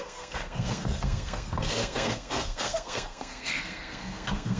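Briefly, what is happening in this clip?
Plastic trash-can feed bins being handled: lids knocked and scraped.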